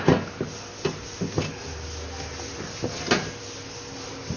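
Irregular rubbing and scraping strokes with a few sharper knocks among them, over a faint steady hum.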